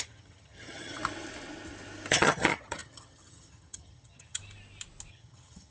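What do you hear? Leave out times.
Small metal parts and a screwdriver clicking and clinking while parts of a chainsaw are fitted and screwed down.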